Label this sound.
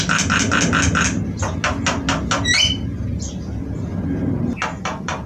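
myna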